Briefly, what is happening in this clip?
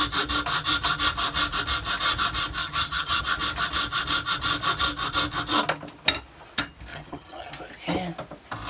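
Big coarse rough-cut hand file rasping down the glued joint of an antler thumb stick held in a vise, in steady back-and-forth strokes that stop briefly a few times.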